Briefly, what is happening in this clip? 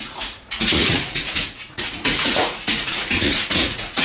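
A boxer dog scrambling and pouncing on a hard kitchen floor after a laser dot.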